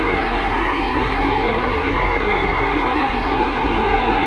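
Engine on a small fishing boat running steadily at an even pitch and level.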